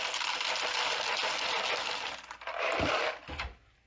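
Dry breakfast cereal poured from its box into a bowl, the pieces rattling down in a fast, dense patter. A low thump comes about three seconds in, after which it falls quiet.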